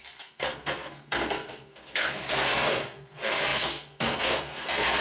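Metal baking tray being slid into an oven, scraping and rattling against the oven's rack and rails in about six rough bursts, each starting sharply and lasting up to a second.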